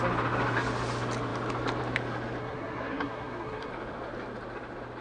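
A train running away into the distance, its rumble fading steadily, with a few faint clicks over it.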